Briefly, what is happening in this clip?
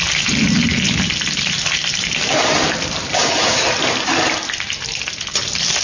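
Whole spices (dried red chillies, bay leaves, cinnamon, cloves) sizzling and crackling in hot oil in a kadhai.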